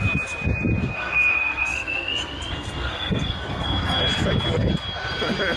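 An F-16 fighter jet's engine approaching low, heard as a high whine that rises in pitch about two seconds in and then holds steady.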